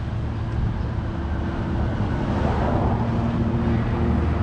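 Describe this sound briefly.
Street traffic: motor vehicle engines running close by.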